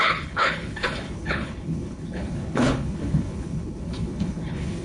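A woman laughing hard in a few short breathy bursts that fade out over the first second and a half, then a single sharp knock a little before the middle.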